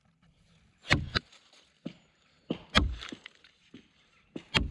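Brades Tasmanian pattern axe chopping into a log: three heavy blows about two seconds apart, with lighter knocks in between.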